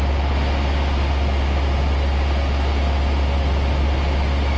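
Steady drone of a single-engine light aircraft's piston engine and propeller, heard inside the cabin in level flight, with a strong even low hum.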